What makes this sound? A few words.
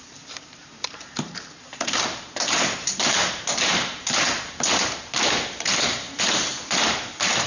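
thumps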